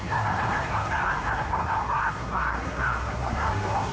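Street traffic: a steady low engine rumble from passing vehicles, with indistinct voices of people talking over it.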